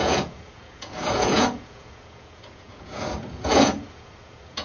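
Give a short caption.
Ratchet wrench clicking as a bolt is worked on an evaporator fan motor mount.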